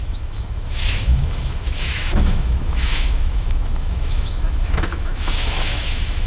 Street cleaner sweeping autumn leaves. Moscow, 08 October 2021
Street cleaner sweeping automn leaves. Moscow, 08 October 2021